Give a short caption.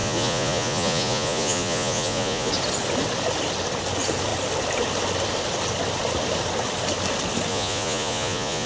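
A shallow river riffle: water running steadily over gravel and stones.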